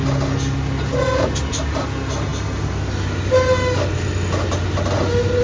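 Forklift engine running steadily, with a few short pitched toots about one, three and five seconds in.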